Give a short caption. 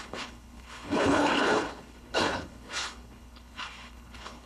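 Handling noises at a workbench.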